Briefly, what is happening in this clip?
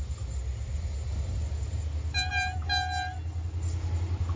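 HGMU diesel-electric locomotive passing at speed at the head of a passenger train.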